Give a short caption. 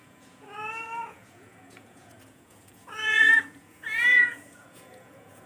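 Charcoal F1 kitten meowing: four short, high mews.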